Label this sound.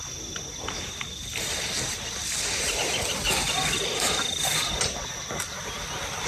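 ambience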